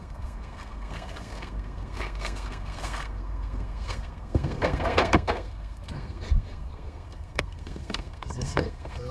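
Hands working plastic trim and a wiring connector inside a Nissan 240SX's trunk: scattered clicks and knocks, with a cluster about halfway through, over a low steady rumble.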